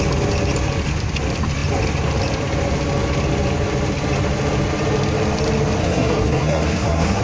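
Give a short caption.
Cabin sound of a 1957 Moskvich 402 driving on a gravel road.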